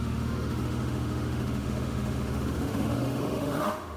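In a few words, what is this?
motorcycle engine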